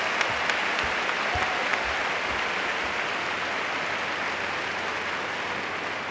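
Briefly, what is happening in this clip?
Large arena crowd applauding a gymnast's finished horizontal bar routine.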